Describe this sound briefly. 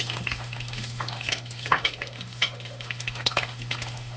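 Boiled pork belly pieces frying crisp in hot oil in a nonstick wok: irregular crackles and pops of spitting oil.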